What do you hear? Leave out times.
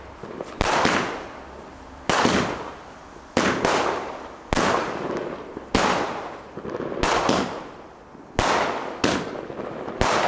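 Aerial fireworks bursting overhead.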